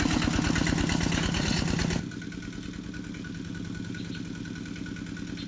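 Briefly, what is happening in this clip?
Two-wheel walking tractor's single-cylinder diesel engine running steadily under load while tilling.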